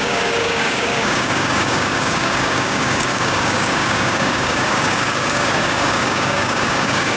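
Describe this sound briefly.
Steady hum of a small engine running.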